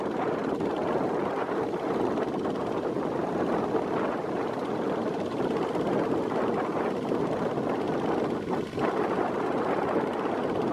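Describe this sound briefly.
Kubota RT140 walking tractors' single-cylinder diesel engines running steadily under load as they pull cultivators through a flooded paddy, with water churning around the cage wheels.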